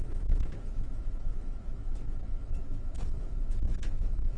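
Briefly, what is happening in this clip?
City bus driving, heard from the front of the cabin: a low engine and road rumble with a faint steady whine.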